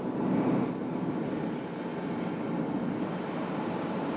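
Steady engine and road noise inside a Nissan Vanette van's cabin while driving.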